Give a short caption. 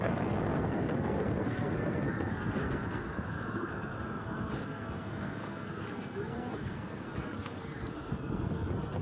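Column of military vehicles driving past, a loud continuous rumble with scattered sharp knocks.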